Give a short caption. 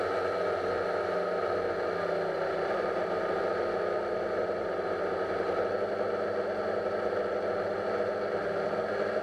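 Quadcopter drone's motors and propellers whining steadily, recorded from the drone's own onboard camera.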